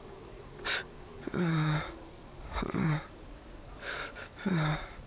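A person's voice panting out of breath, faint: short noisy inhales alternate with voiced gasps that fall in pitch, about one a second.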